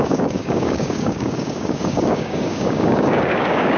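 Wind buffeting the microphone with road noise from travelling along a paved road, a loud, steady rushing without any clear tone.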